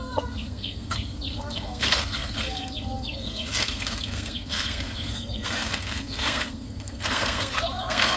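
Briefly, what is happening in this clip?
Twig broom sweeping a bare dirt yard in repeated brushing strokes, with chickens clucking now and then.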